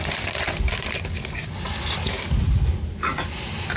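Clear plastic parts bag crinkling as it is handled, with light knocks of kit parts set down on a wooden tabletop and a dull bump about two and a half seconds in.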